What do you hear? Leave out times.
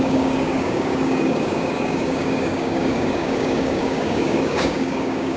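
Scooter engines running steadily, with about seven scattered sharp knocks of hammer blows on the shop window.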